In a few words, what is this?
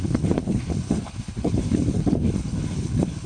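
rifle shot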